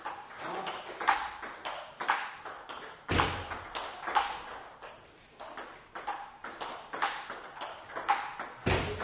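Table tennis rally: the ball clicks off the bats, one faced with Giant Dragon Meteorite long-pimple rubber, and bounces on the table about once a second, with fainter ball clicks in between from another rally. A couple of heavier dull thumps come in, near the middle and near the end.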